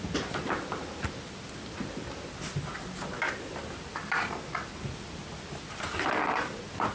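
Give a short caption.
Maine Coon kittens at play with toys, batting at a plastic ball-track toy: irregular light knocks, taps and scuffles of paws and toys.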